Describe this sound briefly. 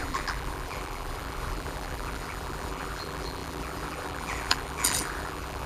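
A metal spoon scooping ground coffee into a portable espresso maker.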